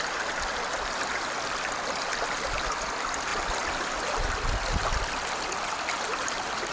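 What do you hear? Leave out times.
Shallow stream running over stones and cobbles, a steady rush and babble of water. A few brief low bumps stand out.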